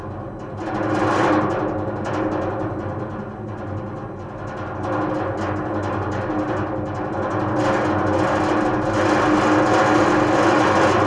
Bd Pierre-Paul Riquet, Toulouse, France - metalic vibration 01
ventilation system metalic vibration
Capatation : ZOOMh4n + AKG C411PP
Occitanie, France métropolitaine, France